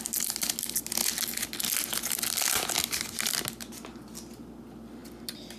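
Foil wrapper of a 2021 Panini Score football card pack being torn open and crinkled by hand, crackling densely for about four seconds, then going much quieter as the cards are slid out.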